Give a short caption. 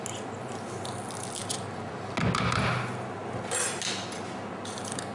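A garlic press and other kitchen utensils being handled, giving a few knocks and clatters.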